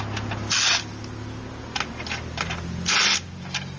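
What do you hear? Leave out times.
Cordless impact driver running and hammering as it backs out the small bolts of a wheel's center cap.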